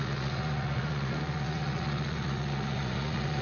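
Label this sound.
locomotive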